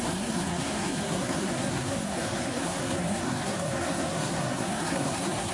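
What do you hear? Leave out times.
Kubota DC-93 combine harvester's diesel engine running steadily under load as the machine cuts and threshes ripe rice. It is a loud, even drone that doesn't change.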